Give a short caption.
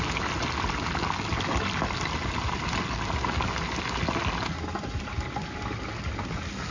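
Whole peacock razor wrasse deep-frying in hot oil in a wok, a steady loud sizzling. The sizzle changes level abruptly several times.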